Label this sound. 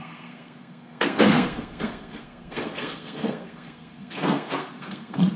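tailgate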